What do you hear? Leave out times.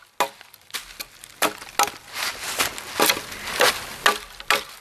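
Hatchet chopping into a pine log.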